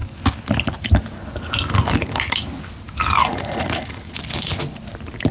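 Close-miked mouth sounds of biting and chewing soft yellow stingray liver: an irregular run of short, sticky clicks and smacks.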